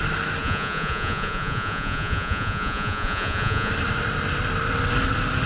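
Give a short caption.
Motorcycle running at highway speed, its engine drowned in rushing wind noise.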